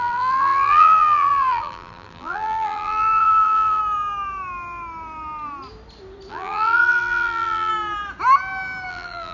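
Two cats yowling at each other in a territorial standoff: long, drawn-out, wavering howls of two to three seconds each with short pauses between, two voices overlapping at first, and a short, sharper cry about eight and a half seconds in.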